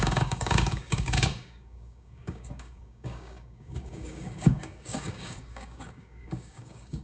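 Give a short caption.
Paperboard packaging handled on a wooden tabletop.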